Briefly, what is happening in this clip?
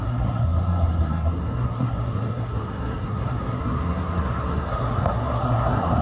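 Ceiling fans running with a steady low motor hum.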